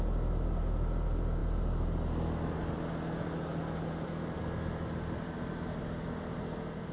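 Trane XB13 heat pump running in its defrost cycle: a steady compressor hum under a continuous hiss. A heavy low rumble eases off about two seconds in.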